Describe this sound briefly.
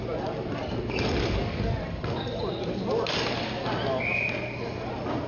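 Hockey play on an indoor rink: sharp knocks of sticks and ball.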